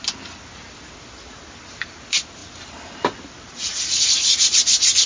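A few sharp clicks, the loudest about two and a half seconds in, then near the end a quick run of scratchy rubbing strokes, several a second, close to the microphone.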